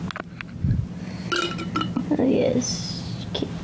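A sharp click, then glass jars knocking together about one and a half seconds in, with a short ringing clink, among handling noise.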